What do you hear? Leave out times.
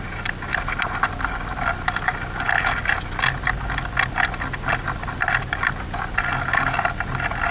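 Eurasian bullfinches and Eurasian siskins pecking and cracking sunflower seeds on a wooden feeder tray.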